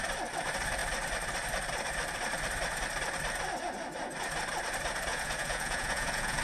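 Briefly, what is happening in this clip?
Saurer Berna 2DM truck's diesel engine being cranked over on a cold start after six months standing.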